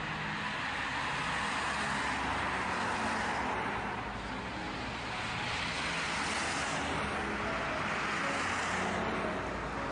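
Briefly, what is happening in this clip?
Road traffic on a multi-lane city street: cars passing one after another, a steady rush of tyres and engines that swells as each goes by.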